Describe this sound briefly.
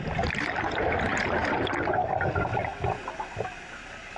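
Scuba diver's exhaled bubbles gurgling out of the regulator underwater.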